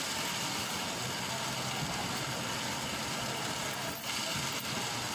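Electric blender motor running steadily at speed, a continuous whirring noise.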